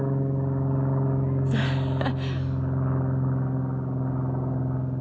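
A steady, unchanging machine hum made of several pitches stacked together, with a short breathy noise about two seconds in.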